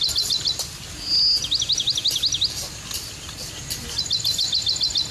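A bird singing: three quick runs of high chirps, about eight a second, with one short whistled note between the first two runs. A low steady rumble runs underneath.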